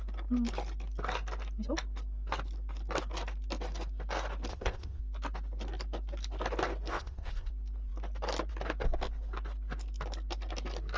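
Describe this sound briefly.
Makeup brushes and small plastic and cardboard items being picked up and set down in a drawer tray: an irregular run of light clicks, taps and rustles.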